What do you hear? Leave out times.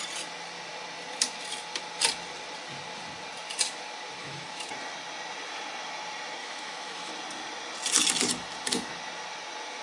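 FlyingBear Ghost 6 core-XY 3D printer running a print: a steady hum of fans and stepper motors with a few steady tones, broken by several sharp clicks and knocks.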